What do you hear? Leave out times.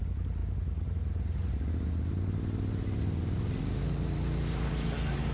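Polaris RZR side-by-side engine running at low speed over creek rocks, its pitch rising and falling as the throttle comes on and off, with a few short knocks along the way.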